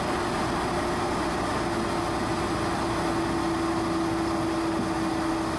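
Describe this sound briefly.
Cabin noise of a Boeing 747-400 taxiing with its General Electric CF6-80C2 engines at idle: a steady drone with a held tone that drifts slightly in pitch.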